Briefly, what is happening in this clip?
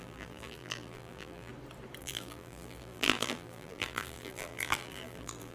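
Close-miked biting and chewing of a crisp, seasoned Bburinkle fried chicken drumstick: crackling crunches of the coated skin with wet chewing in between.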